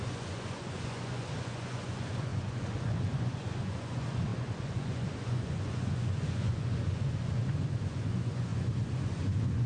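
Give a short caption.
Waves breaking and surging around jetty rocks, with wind buffeting the microphone: a steady rush of surf with a heavy low rumble.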